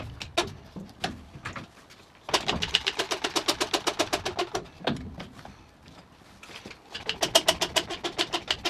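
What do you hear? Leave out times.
Irwin Quick-Grip bar clamps being tightened across a glued-up wooden panel.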